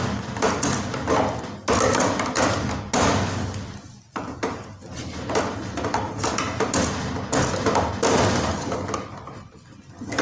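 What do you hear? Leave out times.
A wooden stirring stick scraping and knocking against an aluminium pot as yam-flour paste for amala is mixed and turned, in quick irregular strokes with a few brief pauses.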